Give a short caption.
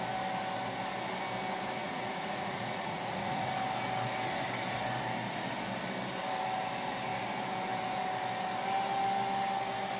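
Handheld hair dryer running steadily as it blows on hair: a constant rush of air with a faint steady whine.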